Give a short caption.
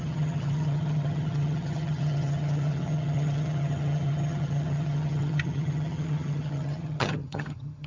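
Nissan 350Z's engine idling, a steady low hum.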